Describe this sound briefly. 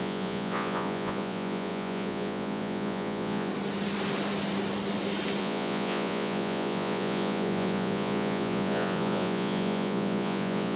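Steady low hum under a broad hiss from a huge pot of mutton paya broth boiling hard over a wood fire.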